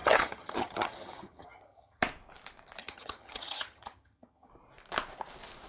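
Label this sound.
plastic bag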